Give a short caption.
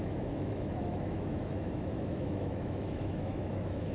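Engine of a small high-wing plane in flight, heard from inside the cabin: a steady, unbroken drone with a deep hum.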